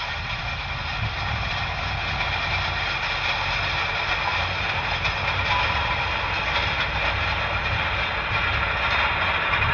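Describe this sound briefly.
John Deere 7430 tractor pulling a Pöttinger Terrasem seed drill across the field: a steady engine drone with a higher whine, growing gradually louder as the tractor draws nearer.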